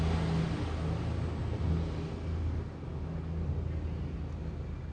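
Steady low mechanical rumble with a wavering hum, like a running engine.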